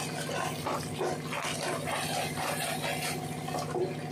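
Thick masala gravy simmering in a pan: faint, irregular bubbling pops, several a second, over a faint steady hum.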